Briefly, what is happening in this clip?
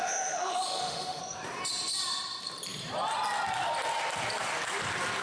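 Pickup basketball game in a gym: a ball dribbling on the hardwood floor, many short high-pitched sneaker squeaks, and players calling out indistinctly, all echoing in the large hall.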